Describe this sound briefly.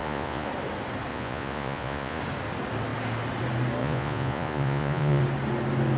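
Traffic noise.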